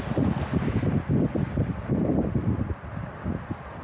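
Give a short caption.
Traffic on a busy multi-lane city street.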